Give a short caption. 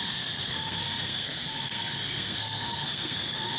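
Steady, unbroken high-pitched insect drone.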